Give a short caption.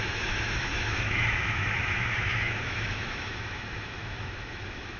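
Wind noise from airflow over the microphone in paraglider flight.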